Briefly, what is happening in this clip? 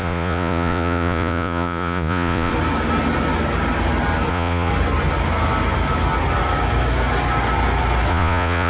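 Walk-in cooler's refrigeration equipment running.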